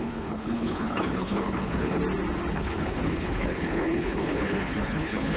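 Steady low rumble of motor-vehicle engines and traffic, with a faint wavering engine hum.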